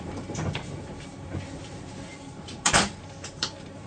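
Steady low rumble of a 189-series train car running, heard inside the cabin, with a sliding door at the end of the car shutting with a sharp clack about three seconds in.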